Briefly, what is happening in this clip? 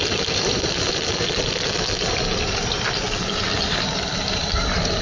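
Plantain puff puff dough balls deep-frying in hot oil in an aluminium pan: a steady sizzle with fine crackling.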